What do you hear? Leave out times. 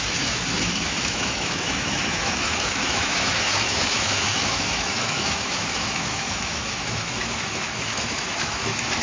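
Several battery-powered Plarail Advance toy shinkansen trains running on plastic track: small motors whirring and wheels rattling over the rail joints, heard as a steady, dense clatter.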